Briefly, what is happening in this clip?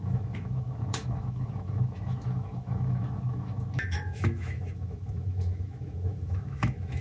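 Pots, utensils and cookware clinking and knocking now and then over a steady low rumble.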